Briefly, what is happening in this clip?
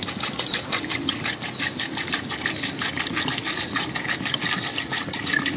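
Water pouring steadily from a plastic bottle into a soot-blackened metal pot of Bambara groundnuts in their shells, the stream splashing onto the nuts with fast, even gurgling pulses.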